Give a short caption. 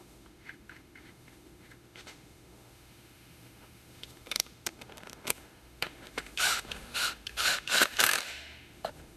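Fixture bolts being run into the engine block with tools.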